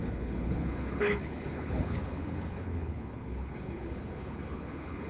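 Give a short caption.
Road traffic passing.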